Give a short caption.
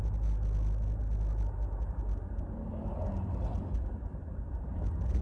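Steady low rumble of a car on the move, heard from inside the cabin: road and wind noise.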